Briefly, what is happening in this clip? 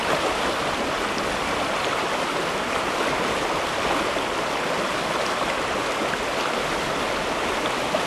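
River rapids rushing: a steady, even roar of moving water.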